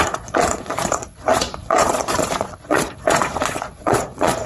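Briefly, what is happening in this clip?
Chopped raw salad (iceberg lettuce, carrot, cucumber and cherry tomato) tossed by hand in a stainless steel bowl.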